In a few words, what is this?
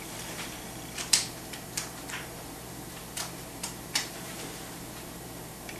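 whiteboard marker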